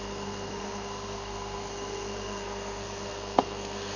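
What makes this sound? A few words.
hum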